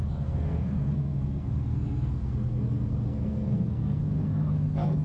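Nissan 350Z 3.5-litre V6 engines and exhausts running at low revs as the cars roll slowly past. The steady low drone strengthens and rises slightly about three and a half seconds in, as the dark blue car comes by.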